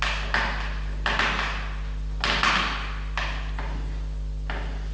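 Sharp clicks and knocks of a Zomax ZM 4620 chainsaw's parts being fitted together by hand, about eight of them, some in quick pairs, over a steady low hum.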